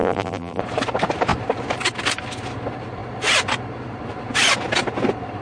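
Cordless drill driving screws into a wooden speaker baffle plate in two short bursts, about three and a half and four and a half seconds in, among clicks and knocks of handling at the workbench.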